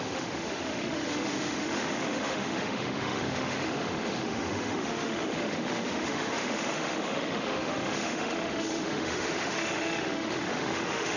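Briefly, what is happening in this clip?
Norfolk Southern GE D9-44CW diesel locomotives approach, growing steadily louder.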